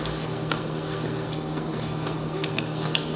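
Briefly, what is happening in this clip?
A person chewing soft seafood with the mouth closed: quiet wet smacks and clicks, close to the microphone.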